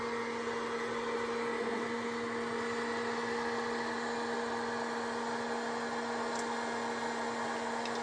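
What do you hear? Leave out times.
Electric hot-air popcorn popper running: a steady fan-and-motor hum with an even whoosh of hot air.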